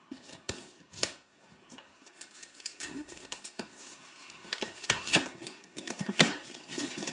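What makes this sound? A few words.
plastic wrap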